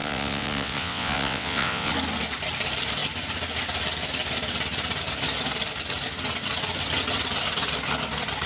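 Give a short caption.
An engine idling steadily under the hiss of a water spray hitting a mud-caked truck.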